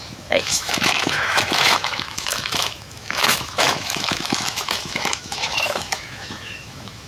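Dry rustling and crackling with scattered sharp snaps, loudest about three and a half seconds in, as a pole and a nylon fishing net are worked among dry reeds at a pond's edge.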